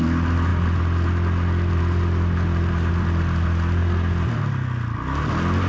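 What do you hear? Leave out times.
ATV engine running under way, its pitch rising and falling several times as the machine speeds up and slows, and holding steady in between, over a steady hiss.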